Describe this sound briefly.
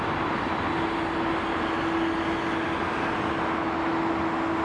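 Boeing 747-400's four jet engines running as the airliner rolls on the runway for takeoff.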